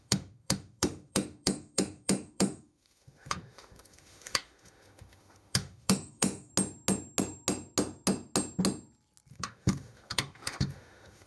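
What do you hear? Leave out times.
Hammer tapping a steel chisel against the old inner bearing race on a motorcycle's steering stem, driving it off.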